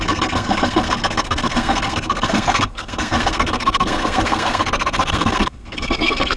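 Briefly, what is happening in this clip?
Jeweller's piercing saw cutting through silver sheet: quick back-and-forth rasping saw strokes, stopping briefly several times along the way.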